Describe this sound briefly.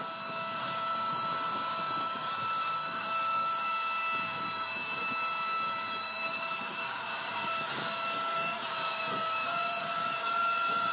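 CNC router spindle whining steadily as its bit carves fluted grooves into a wooden panel, over a hiss of cutting. The pitch of the whine shifts slightly now and then.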